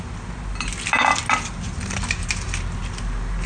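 Crisp iceberg lettuce leaves being pulled apart and laid on toast, with soft crackles and rustles and a short squeak a little over half a second in, repeated faintly just after, over a low steady hum.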